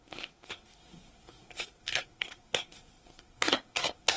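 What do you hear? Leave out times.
A tarot deck being handled and shuffled by hand.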